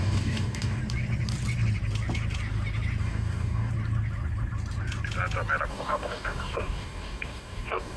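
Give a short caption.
Several short bird calls.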